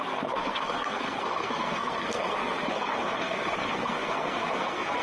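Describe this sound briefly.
Shallow stream running over rocks and stones, a steady rush and trickle of water.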